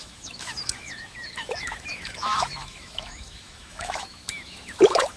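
Waterbirds calling: many short chirps and squeaky calls, with a louder call about four and a half seconds in.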